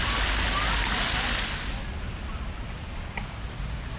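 Park fountain jets splashing into a stone basin, a steady dense hiss like rain, which cuts off abruptly about halfway through, leaving quieter open-air background.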